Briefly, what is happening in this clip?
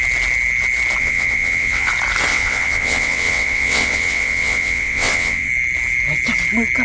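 Steady high-pitched night chorus of rice-field creatures, one unbroken shrill tone, with light rustling and splashing as hands work through grass, a plastic bag and shallow muddy water.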